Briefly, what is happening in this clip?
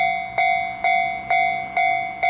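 Japanese level-crossing warning bell ringing in a steady, regular beat as a JR KiHa 66/67 diesel railcar approaches.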